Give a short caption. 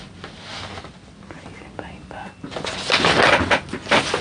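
Sheets of paper being handled on a tabletop.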